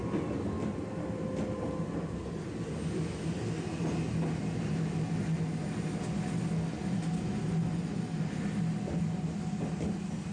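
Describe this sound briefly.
Ex-Tokyu 8500 series electric train running, heard from inside the passenger car: a steady rumble of wheels on rail with motor hum.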